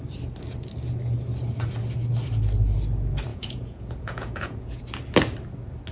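Tiny resin diamond-painting drills poured from a plastic tray into a small storage container: faint scattered ticks, with one sharper click near the end.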